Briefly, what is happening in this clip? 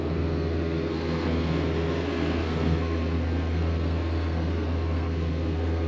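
Boat engine running at a steady speed, an even low hum that does not change.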